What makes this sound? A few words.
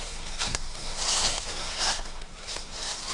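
dry leaves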